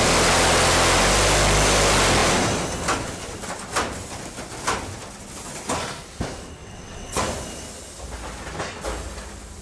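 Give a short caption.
Automatic concrete block and paving-stone making machine at work.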